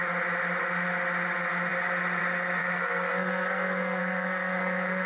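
FPV quadcopter's electric motors and propellers running steadily, heard from the onboard camera as a constant buzzing whine with a slight waver in pitch.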